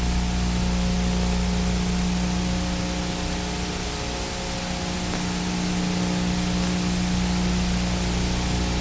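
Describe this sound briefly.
Steady hiss with a low mains hum underneath: background noise of an old analogue videotape soundtrack with nothing else recorded on it.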